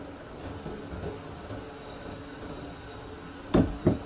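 Two chops of a heavy butcher's cleaver on a wooden chopping block near the end, the first sharp and loud, the second weaker about a third of a second later, over a steady background hum.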